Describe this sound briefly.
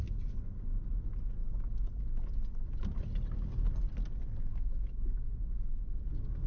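A car driving, with a steady low rumble of engine and tyres and scattered knocks and rattles.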